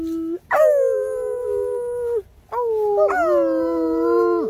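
Bloodhound howling: two long howls, each starting high, sliding down and settling on a held note, after the tail end of an earlier howl.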